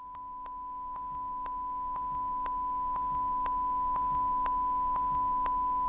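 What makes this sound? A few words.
test tone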